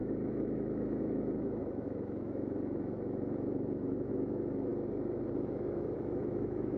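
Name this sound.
mini bike engine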